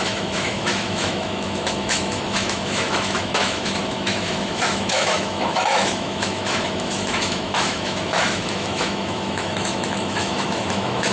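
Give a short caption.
Wok with leftover water droplets heating over a gas burner: faint, irregular ticks and pops scattered throughout, a few louder ones now and then.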